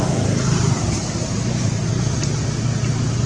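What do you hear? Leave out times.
Steady low rumble with an even hiss above it, at a constant level throughout.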